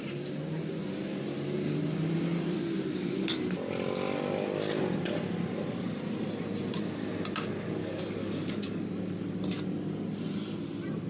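A cooking utensil clinking against a pot in scattered sharp clicks, over a steady low background hum.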